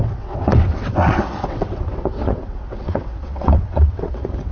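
MINI Cooper rear seatback being fitted onto its metal pivot brackets: scattered knocks and clunks as it is pushed into place, the sharpest about two-thirds of a second in, with a brief rustle of fabric just after.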